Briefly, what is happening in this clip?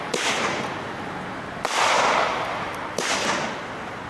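King of Brocade Crown 25-shot firework cake firing.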